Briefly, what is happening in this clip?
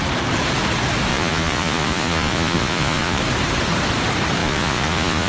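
Steady rush of water cascading over rocks at a waterfall.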